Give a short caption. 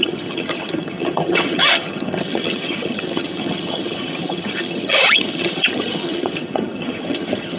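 Inside a JR Kyushu 305 series commuter car: a low steady hum with scattered small clicks and rustles.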